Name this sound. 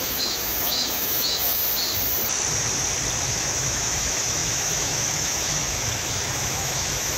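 cicada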